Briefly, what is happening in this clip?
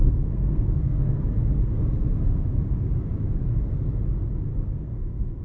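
Road and tyre rumble inside the cabin of a Dacia Spring electric car driving at town speed.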